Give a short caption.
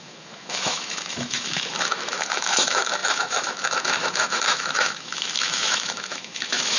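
Clear plastic shrink-wrap crinkling and tearing as it is slit with a pocket knife and pulled off small plastic measuring cups, with a few sharp clicks and knocks in between.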